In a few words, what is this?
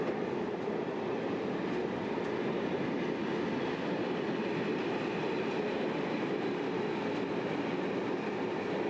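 freight train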